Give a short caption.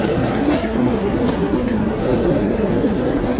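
Sea water washing and sloshing among concrete tetrapods, a steady rushing wash.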